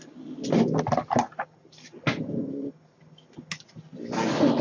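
Sharp clicks and taps of trading cards and plastic card holders being handled, the loudest a click about three-quarters of a second in. Near the end a dog snorts.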